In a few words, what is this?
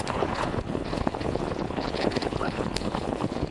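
wind noise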